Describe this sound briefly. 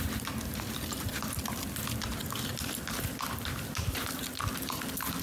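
Horse walking on pavement, its hooves giving a scatter of sharp, irregular clip-clops over a low rumble.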